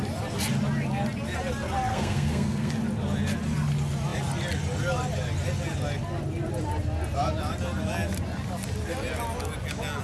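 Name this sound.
car engine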